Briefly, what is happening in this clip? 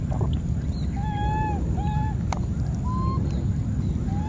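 Baby monkeys giving about half a dozen short, arching coo calls, each rising and falling in pitch, spaced irregularly over a steady low rumble.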